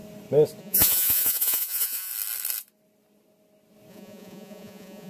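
MIG welder laying a short weld on sheet steel: about two seconds of loud crackling arc starting about a second in and cutting off sharply, run hot with a lot of wire. A short wavering tone comes just before it, and a low steady hum sits under the quieter parts.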